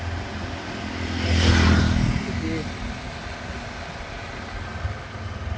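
A road vehicle passing close by, its engine and tyre noise swelling to a peak about two seconds in and then fading. Steady engine rumble from traffic continues underneath.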